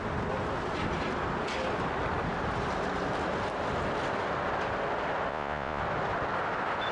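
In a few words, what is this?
freight train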